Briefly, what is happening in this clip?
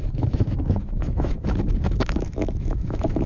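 Fingers rubbing, gripping and shifting on a GoPro Hero Session 5 camera's body.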